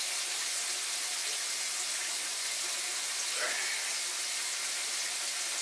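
Water running steadily from a tap into a sink.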